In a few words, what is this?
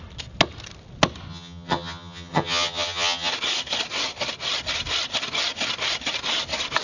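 axe and saw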